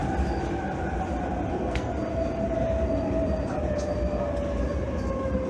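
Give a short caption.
E531 series electric train's traction motors whining in a tone that falls steadily in pitch as the train slows, over a steady running rumble with a few sharp clicks.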